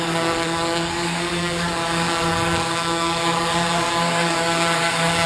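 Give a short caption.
Camera hexacopter's electric motors and propellers humming steadily as it hovers and climbs just overhead, the pitch wavering slightly.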